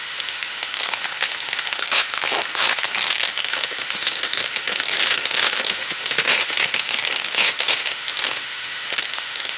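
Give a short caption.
Plastic packaging crinkling and rustling as it is handled and opened.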